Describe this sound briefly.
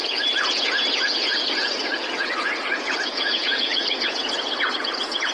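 Outdoor bush ambience: several small birds chirping and trilling in fast repeated notes over a steady background hiss.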